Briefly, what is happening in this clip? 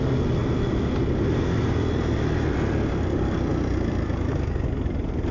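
Honda Big Red ATC 200 three-wheeler's single-cylinder four-stroke engine running under way, its pitch rising and falling with the throttle.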